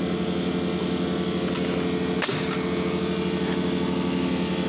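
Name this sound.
nail gun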